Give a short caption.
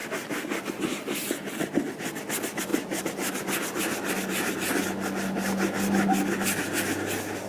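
A small bristle brush scrubbing leather lotion into a leather boot's upper, with quick, rapid back-and-forth brush strokes.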